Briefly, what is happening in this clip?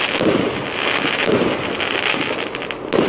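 A 102-shot fireworks cake firing.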